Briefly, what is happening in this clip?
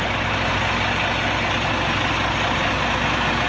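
Diesel engine of a Renault Premium tractor unit running steadily at low revs as the truck creeps forward, towing a bulk tanker trailer.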